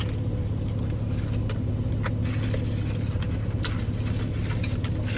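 A person chewing a bite of fried chicken sandwich, with irregular soft clicks and crunches from the mouth, over a steady low hum.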